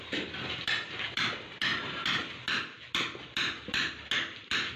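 Hand hammer striking old ceramic floor tiles to knock them loose, a sharp knock a little over twice a second.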